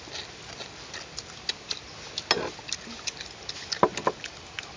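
Someone eating crispy deep-fried cá linh (mud carp): scattered short crunches and clicks, a cluster near the middle and another a little before the end.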